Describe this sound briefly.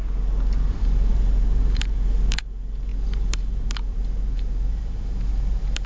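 Burning dry grass and brush crackling with scattered sharp pops over a steady low rumble.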